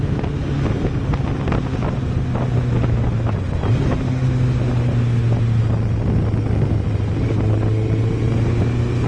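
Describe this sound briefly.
Honda CBR600F inline-four engine running while riding, its pitch stepping and gliding up and down several times with gear changes and throttle.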